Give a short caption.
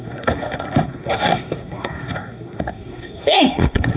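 Paperboard model-train box being opened by hand.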